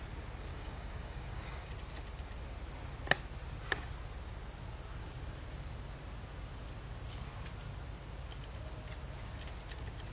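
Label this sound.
insect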